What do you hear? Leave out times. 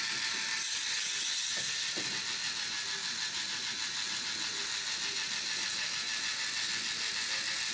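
K'NEX roller coaster's motorized chain lift running, a steady fast ratcheting clatter of plastic chain and gears.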